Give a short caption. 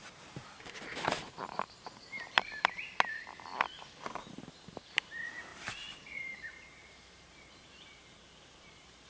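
Songbirds singing in woodland at dusk.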